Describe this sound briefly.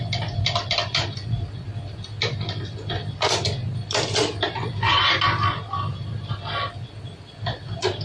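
Hands handling a new Canon Pixma iP2770 inkjet printer: irregular plastic clicks and knocks around its taped cartridge carriage.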